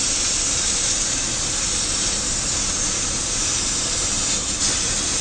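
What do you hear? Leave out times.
CNC plasma cutting torch hissing steadily as its arc cuts through 22-gauge sheet steel.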